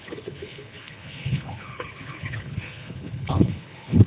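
An animal call: one wavering, pitched call of under a second about two seconds in, and a shorter call near the end, over low rumbling.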